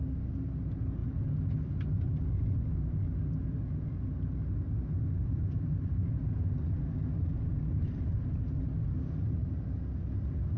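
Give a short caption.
Car driving along a road: a steady, low-pitched run of engine and tyre noise with no clear changes.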